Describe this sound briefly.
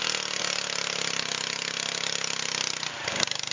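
Modified riding lawn mower's engine, exhausting through an open upright stack, labouring through deep mud. Its revs swell up and sag back down in about three long surges, with brief drops in between as it bogs.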